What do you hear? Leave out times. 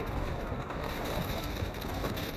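Steady wind and road noise of travel along a rough road, with a few sharp knocks or rattles from the mount.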